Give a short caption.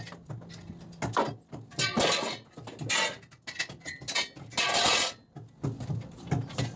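Hammer blows knocking the steel clips and locks off wall formwork panels: irregular sharp metal clanks with brief ringing, with several bunches of harder blows.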